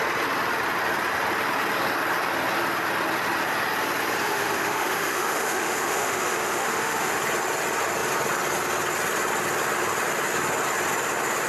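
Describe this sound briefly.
Engine-driven farm feed machinery, a corn crusher and a feed mixer, running steadily.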